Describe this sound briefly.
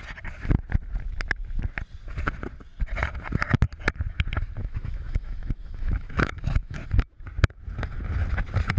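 Wind buffeting an action camera's microphone on snowy mountain terrain.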